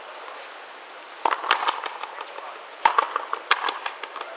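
Frontenis rally: the rubber ball cracking off the players' strung rackets and hitting the frontón wall in a run of sharp impacts that starts about one and a half seconds in, loud hits about a second and a half apart with smaller clicks between.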